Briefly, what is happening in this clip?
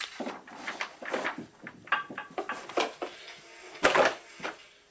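Clatter of a child's plastic toys being handled.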